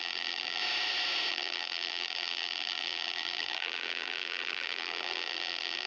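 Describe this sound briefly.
A stationary Lionel Vision Line O gauge Santa Fe 2-10-10-2 model steam locomotive playing its standing-still steam sounds through its onboard speaker: a steady hiss.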